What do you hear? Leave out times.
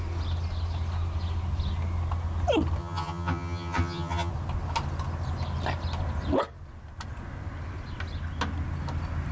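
Puppy whining and yipping now and then.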